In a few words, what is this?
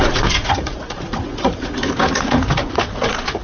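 pigeon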